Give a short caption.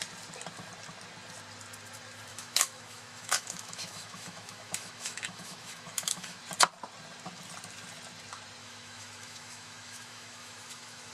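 Large fillet knife cutting through a yellowtail snapper on a wooden board: scattered sharp clicks and knocks as the blade works through bone and meets the board.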